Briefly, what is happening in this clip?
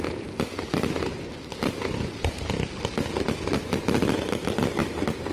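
Fireworks going off in quick succession.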